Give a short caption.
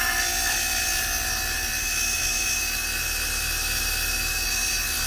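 CPS 8 CFM vacuum pump running steadily.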